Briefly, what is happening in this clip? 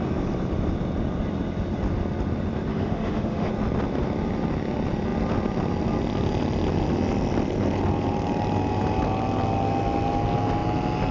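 Motorcycle riding at highway speed: steady engine drone under heavy wind noise on the camera's microphone.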